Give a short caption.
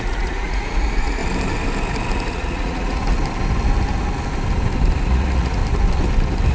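Traxxas X-Maxx RC monster truck driving on a gravel track, heard from a camera mounted on the truck.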